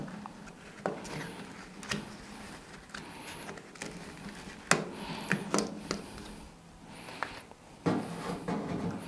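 Hands peeling packing film and tape off a new stainless-steel air fryer toaster oven: rustling and rubbing with scattered sharp clicks and taps against the oven's body, the loudest about halfway through.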